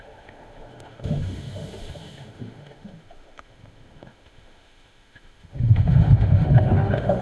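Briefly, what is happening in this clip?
A diver's scuba regulator exhaling underwater.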